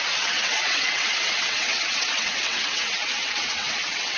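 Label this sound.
crowd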